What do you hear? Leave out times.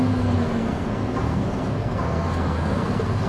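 1978 Mack CF611 fire truck's turbocharged Mack ENDT673 Thermodyne diesel, heard from inside the cab, pulling away and working up through the gears of its Spicer 5-speed, the engine note dropping and climbing again at each shift.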